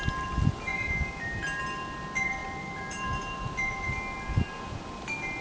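Wind chimes ringing irregularly: several different notes struck every half second or so, each ringing on for about a second, over soft low rustling and thumps.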